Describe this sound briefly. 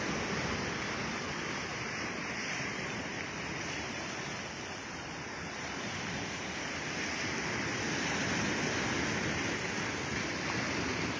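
Sea surf washing onto a stony shore.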